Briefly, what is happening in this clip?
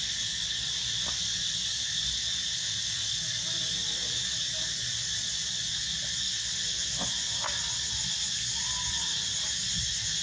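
A steady, high-pitched insect chorus.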